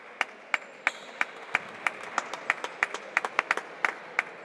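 Spectators clapping their hands in rhythm, about three sharp claps a second at first, growing denser and less even past the middle as more hands join, then stopping shortly before the end.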